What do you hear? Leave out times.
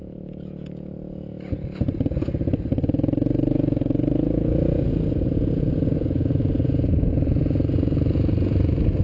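Trail motorcycle engine heard from the bike carrying the camera.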